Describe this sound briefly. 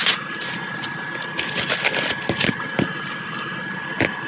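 Plastic packaging and bubble wrap handled and torn open, with irregular bursts of crinkling and tearing. In the last part only sparse small clicks are left as the album's shrink wrap is picked at with a fingernail.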